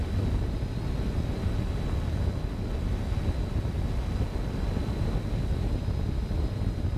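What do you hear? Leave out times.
Multirotor drone hovering, heard from its own onboard camera: the steady whine of its motors and propellers over a low rumble.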